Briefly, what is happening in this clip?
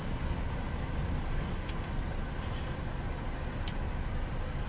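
Articulated lorry's diesel engine rumbling low as the truck pulls slowly past, swelling as the cab comes closest.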